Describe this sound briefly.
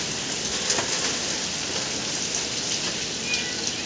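Steady rain from a tropical depression falling on garden foliage, with many scattered louder drips and splashes close by.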